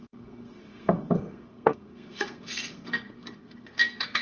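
Kitchen work sounds: scattered light knocks, clinks and brief rubbing of dishes and utensils on wooden counters, with a quick run of clicks near the end.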